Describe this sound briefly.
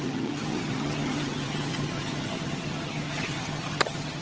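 Steady outdoor background noise.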